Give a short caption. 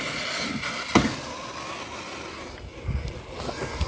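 RC rock crawler's small electric motor and geared drivetrain whining in stops and starts as it crawls over rock and dirt, with scattered clicks and knocks from the chassis and tires.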